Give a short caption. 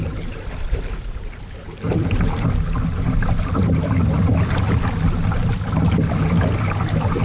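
Kayak paddling on a flowing river: paddle blades dipping and splashing, with the current rushing and rippling around the hull in a continuous, uneven wash.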